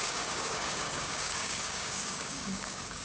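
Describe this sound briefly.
Spatula stirring liquid into a hot butter-and-flour roux in a pan.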